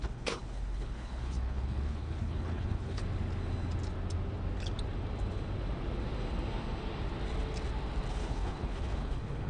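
Steady low road and engine rumble heard inside a vehicle's cabin while it tows a travel trailer through traffic, with a single sharp click near the start.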